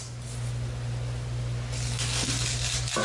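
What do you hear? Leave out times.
A utility knife cutting a peel-and-stick vinyl tile, with a few sharp clicks.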